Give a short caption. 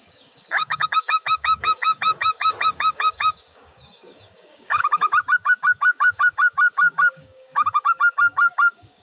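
Zebra dove (perkutut) calling.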